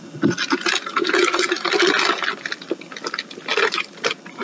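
Drinking through a straw from a clear plastic cup: faint sipping with irregular small clicks and ticks from the cup being handled.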